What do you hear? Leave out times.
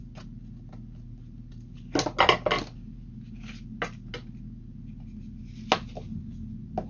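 Cardstock and paper being handled on a cutting mat, with short rubbing and scraping strokes as a bone folder is pressed along a freshly glued paper piece.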